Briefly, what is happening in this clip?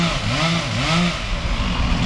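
Chainsaw cutting through a tree trunk, its engine revving up and dropping back again and again as it cuts. Under it a crane's engine runs steadily.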